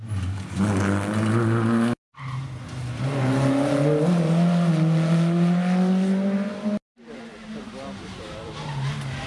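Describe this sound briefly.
Rally cars passing one after another through tarmac corners, engines revving hard and rising and falling in pitch through gear changes and throttle lifts. Among them are a Mitsubishi Lancer Evolution, an older Škoda saloon and a Škoda Felicia. The sound breaks off abruptly several times where the clips are joined.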